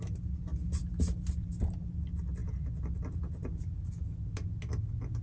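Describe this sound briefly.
X-Acto knife blade scratching at correction tape on a paper planner page: a string of small, quick scrapes as the whiteout is picked off, over a steady low hum.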